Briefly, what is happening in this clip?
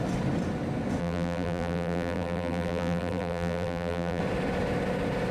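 Diesel locomotive and passenger train passing close by and moving on.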